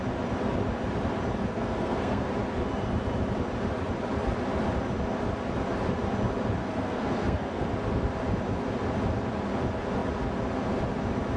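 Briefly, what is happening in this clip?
Container ship engine-room machinery running: a loud, steady drone of dense noise with several constant hums in it, and no single event standing out.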